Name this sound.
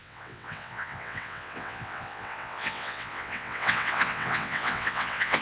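audience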